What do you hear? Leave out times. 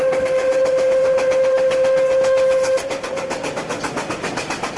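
Two steam locomotives double-heading a train, heard from a carriage, with a fast, steady beat of exhaust.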